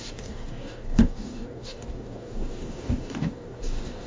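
Trading cards being handled and set down on a table mat: soft rustling with a few short knocks, the loudest about a second in.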